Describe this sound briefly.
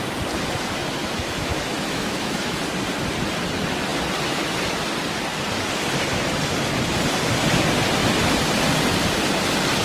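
Ocean surf breaking and washing around shoreline rocks.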